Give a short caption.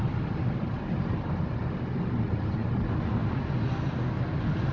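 Steady road noise inside a moving car's cabin: low engine hum and tyre rumble on asphalt.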